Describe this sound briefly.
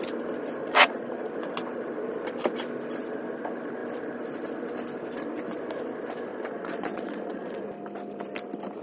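Light taps and clicks of things handled on a desk over a steady low room hum.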